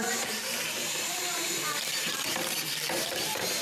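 Mini sumo robots' small geared drive motors running as they move on the ring. From about two seconds in there is a run of sharp clicks and knocks as the two robots meet and shove against each other.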